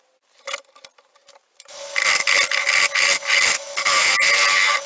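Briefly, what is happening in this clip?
Gouge cutting into a spinning pine and plywood bowl blank on a wood lathe.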